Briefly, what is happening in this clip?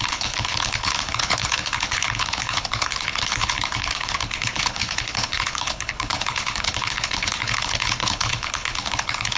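Steady fast typing on a Logitech G915 TKL low-profile mechanical keyboard with tactile switches: a dense stream of key clicks.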